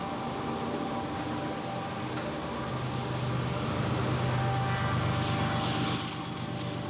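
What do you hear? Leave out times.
Loaded coal train rolling by: loaded hopper cars clattering over the rails, under the steady drone of a mid-train diesel locomotive working in the consist.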